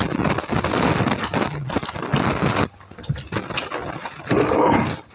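Eating by hand: soft chewing and mouth clicks with fingers mixing rice and curry on china plates, a dense patter of small clicks for about three seconds. About four seconds in comes a brief voiced hum from one of the eaters.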